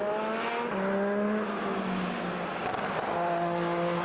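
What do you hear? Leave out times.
Endurance race cars passing at speed one after another. Each engine note slides up as a car approaches and drops as it goes by, in several passes in a row.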